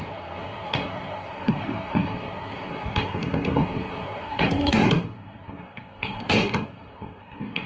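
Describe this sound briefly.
Impact punch-down tool snapping as its spring releases, seating wires into a network keystone jack's terminals.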